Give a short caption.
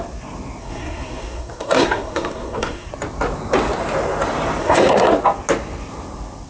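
Plastic mesh air filters being slid out of their slots in a split air conditioner's indoor unit: quiet plastic scraping and rustling.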